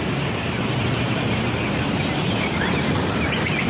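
Outdoor ambience: a steady hiss of background noise with birds chirping faintly, and a quick run of repeated high chirps near the end.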